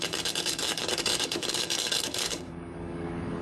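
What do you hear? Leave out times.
Flux-core wire-feed welder tack-welding a steel brake caliper bracket onto a truck axle: four bursts of crackling arc.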